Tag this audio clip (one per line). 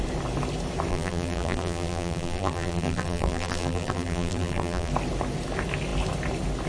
boiling
pot
kitchen
cooking
water